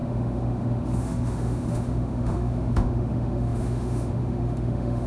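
Handling noise of an iPad being turned on a leather swivel case: faint rubbing rustles and one sharp click about halfway through, over a steady low background hum.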